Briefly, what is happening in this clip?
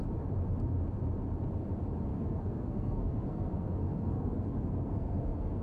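Car interior noise while driving at highway speed: a steady, low rumble of tyres on the road and the engine.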